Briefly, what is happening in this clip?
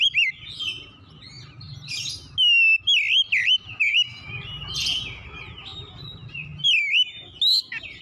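Oriental magpie-robin singing continuously and loudly.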